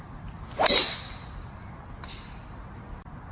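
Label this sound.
golf club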